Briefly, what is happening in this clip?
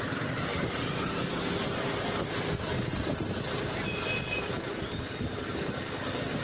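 Motorcycle riding in traffic: steady wind rush on the microphone over the engine drone.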